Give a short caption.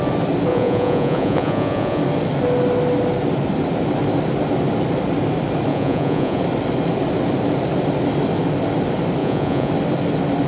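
Steady cabin noise inside a Boeing airliner on approach: a constant jet-engine and airflow rush.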